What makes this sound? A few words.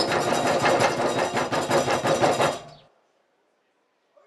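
rattle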